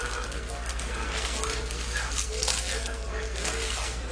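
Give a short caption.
Trading cards handled and flipped through by hand.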